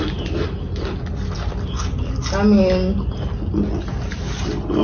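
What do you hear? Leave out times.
Tortilla chips crunching as they are bitten and chewed.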